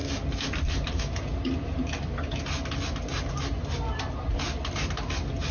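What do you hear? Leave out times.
Handheld spray bottle misting water onto hair.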